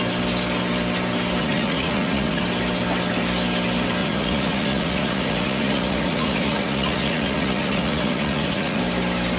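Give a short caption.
Aquarium running steadily: water bubbling from an air stone over the low, even hum of the tank's pump and filter.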